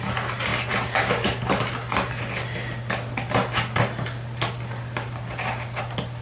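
Cardboard box flaps being folded and tucked shut by hand: a run of rustles, scrapes and small knocks, the sharpest about three and a half and four seconds in, over a steady low hum.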